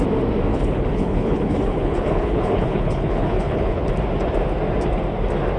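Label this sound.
train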